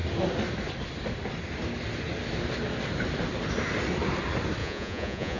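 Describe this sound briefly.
Freight train cars rolling past close by: a steady rumble of steel wheels on the rails with the clickety-clack of trucks passing over rail joints.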